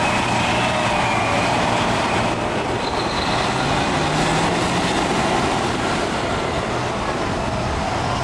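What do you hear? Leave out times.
Caterpillar 631E wheel tractor-scraper working close by: its big diesel engine runs hard, its pitch stepping up and down. A wavering high-pitched whine and squeal sits over the engine sound.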